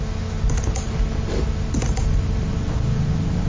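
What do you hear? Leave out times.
Computer keyboard keys pressed a few times: about half a dozen separate sharp clicks, some in quick pairs, over a low steady hum.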